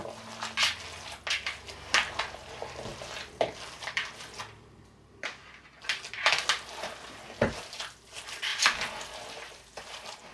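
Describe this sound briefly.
Bare hands kneading and squishing raw ground beef meatloaf mixture in a plastic bowl: irregular squelching strokes.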